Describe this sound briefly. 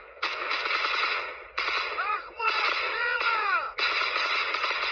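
Automatic rifle fire in long rapid bursts broken by short gaps, with men's voices shouting over it.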